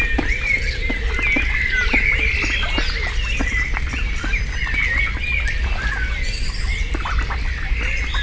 Recordings in the Garage, Malvern, Worcestershire, UK - Duck Pond
Hungry mallard greet the day, in fact 14 young ducks ready to fly with the female who nested on the roof of our summer house next to the pond.
Mix Pre 6 II with 2 x Beyer MCE 5 Lavaliers.